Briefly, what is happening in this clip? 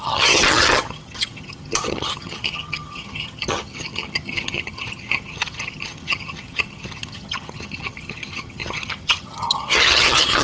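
Close-miked eating sounds from a bowl of beef and pork rice soup with thin noodles: wet chewing and small mouth clicks throughout.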